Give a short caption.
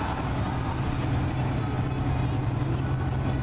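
Steady low engine hum with road and tyre noise, heard from inside a vehicle cruising at road speed.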